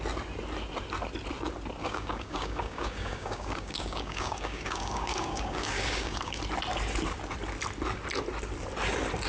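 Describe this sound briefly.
People chewing and biting into ssam, fresh lettuce and perilla-leaf wraps filled with duck bulgogi and rice.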